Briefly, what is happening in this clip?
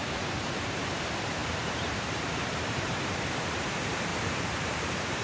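Steady rushing of floodwater released through a hydropower dam's open gates, churning in the river below: an even, unbroken noise.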